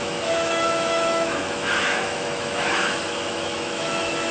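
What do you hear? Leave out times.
Rover 24 CNC boring machine running as it drills holes in a wooden kitchen panel: a steady whine and extraction hiss.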